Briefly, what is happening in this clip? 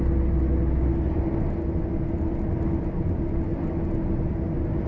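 Steady engine and road noise from inside a moving vehicle's cab, with a held hum tone.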